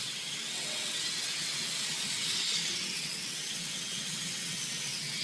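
Electric RC drift car, an MST XXX-D with counter-steer setup, drifting on a smooth tiled floor: a steady hiss of the hard drift tyres sliding, with a high motor whine that rises and falls as the throttle is worked.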